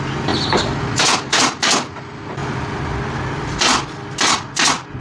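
Seven sharp, short strikes in two groups, three quick ones and then four, typical of nailing the panels of a wooden subwoofer cabinet, over a steady low hum.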